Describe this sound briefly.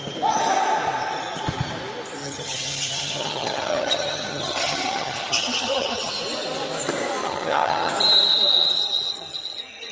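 Futsal game sounds in a reverberant hall: the ball being kicked and bouncing on the court, with players shouting and short high squeaks.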